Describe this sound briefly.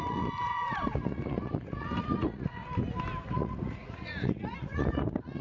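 People shouting on a soccer field during play.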